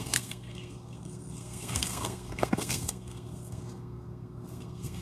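Black disposable gloves rustling and squeaking as gloved fingertips are pinched and rubbed together, in short bursts at the start and again about two to three seconds in, over a faint steady hum.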